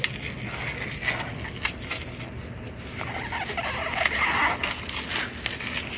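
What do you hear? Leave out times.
Utility knife cutting through a cardboard shipping box while the cardboard is pulled and torn apart.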